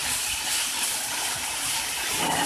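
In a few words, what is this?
frying food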